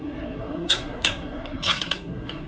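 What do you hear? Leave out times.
Hand ratchet wrench clicking in several short bursts of quick strokes, as bolts are run down during the reassembly of an engine's lower end.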